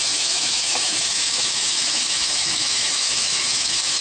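Ground-meat patties sizzling in hot oil in a frying pan: a steady, even high hiss.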